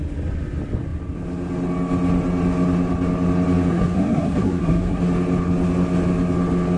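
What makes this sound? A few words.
boat engine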